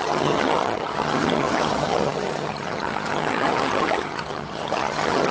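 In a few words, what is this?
bow water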